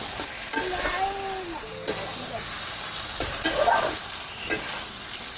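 Metal spatula stirring fried raw-banana pieces through masala in a metal kadhai, over a light sizzle of frying. The spatula knocks and scrapes against the pan a few times, about a second apart.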